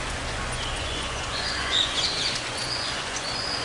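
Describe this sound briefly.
Outdoor ambience with birds calling: a steady background hiss.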